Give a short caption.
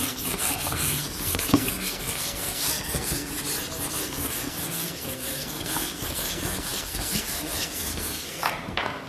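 Handheld whiteboard eraser rubbing marker off a whiteboard in rapid back-and-forth strokes.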